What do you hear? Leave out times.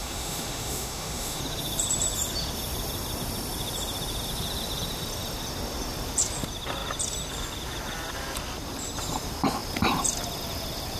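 Small birds in the treetops giving short, high chirps now and then over a steady, pulsing insect trill.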